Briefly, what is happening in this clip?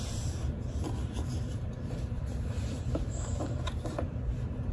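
Cardboard jigsaw puzzle pieces being slid and set down on a hard tabletop.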